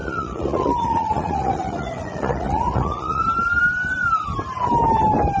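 Emergency vehicle siren wailing: its pitch climbs quickly and then falls slowly, in two full cycles.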